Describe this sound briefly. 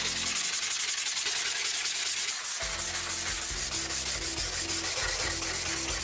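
A hand file is stroked over the steel tang of a rusty bread-cutter blade, about ten even strokes.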